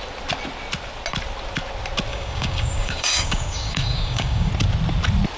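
Metal pestles pounding garlic and red chilli in steel mortars, sharp metallic knocks about two to three a second.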